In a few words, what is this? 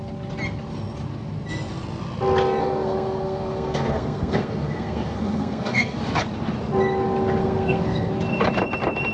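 clock bell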